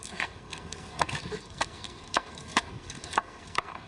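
Skateboard clacking on concrete pavement: a series of sharp wooden knocks, about two a second, as the rider shifts his weight on the board.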